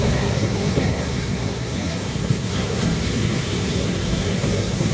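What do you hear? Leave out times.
Heavy post-storm surf breaking and washing up a sandy, stony beach, swelling and ebbing wave after wave, with wind on the microphone.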